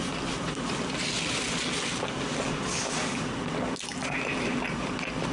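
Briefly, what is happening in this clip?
Close-miked chewing and mouth smacking on a toast sandwich, with a paper wrapper crinkling and being crumpled in the hands.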